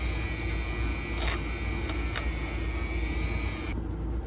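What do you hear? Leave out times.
A handheld rotary tool (Dremel-type) runs at a steady high whine with a small wheel held against the steel shaft of a screwdriver, polishing it, with two light ticks of contact.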